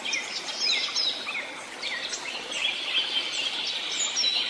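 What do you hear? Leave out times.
A chorus of many songbirds chirping and trilling without pause, over a steady rush of flowing water.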